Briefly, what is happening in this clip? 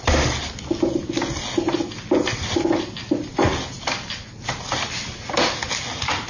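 Steamed-bun dough being kneaded by gloved hands on a wooden tabletop: irregular thuds, slaps and knocks as the dough is pressed and pushed against the board.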